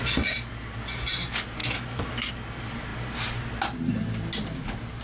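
Hard objects being handled, a few scattered clinks and clatters at irregular intervals over a low steady hum.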